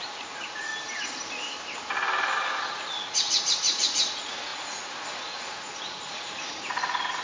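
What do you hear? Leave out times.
Several songbirds singing in short phrases.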